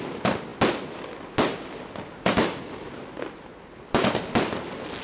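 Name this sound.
firecrackers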